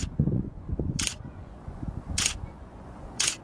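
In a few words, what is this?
click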